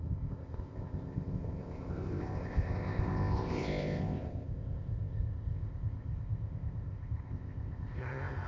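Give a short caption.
Heavy trucks driving past, their engine and tyre noise swelling as each one nears.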